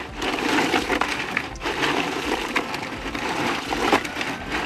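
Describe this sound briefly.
Bay scallops in their shells being stirred by hand into ice in a cooler: a continuous clatter and crunch of shells and ice cubes knocking together.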